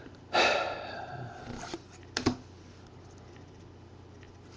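A stack of trading cards handled in the hands, cards slid from the front of the stack to the back: a rustle about half a second in, then a few light clicks and taps of card edges.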